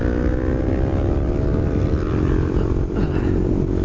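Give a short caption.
Honda CBR sport bike with a Yoshimura aftermarket exhaust under way, its engine note climbing in pitch as it accelerates, with several short breaks at the gear changes.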